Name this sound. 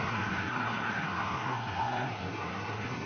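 siren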